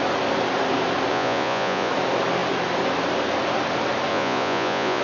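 Steady fan-like rushing noise with a faint low hum underneath, from a hobby CNC router running a diode laser module.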